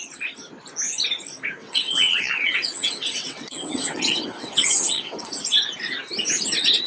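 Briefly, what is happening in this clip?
Flock of house sparrows chirping, many short overlapping chirps in a continuous chatter.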